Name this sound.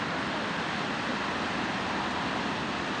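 ambient noise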